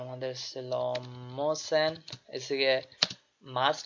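Computer keyboard typing, a few sharp key clicks, mixed with a voice speaking in long drawn-out sounds.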